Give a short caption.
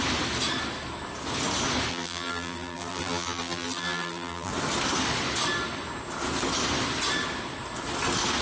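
Wire mesh panel welding machine running.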